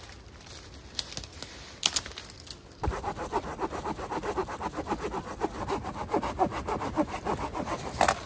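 Hand saw cutting dead wood for firewood, with steady back-and-forth strokes from about three seconds in. A few sharp knocks come before the sawing starts.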